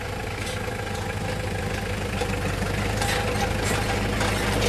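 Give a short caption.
An engine running steadily.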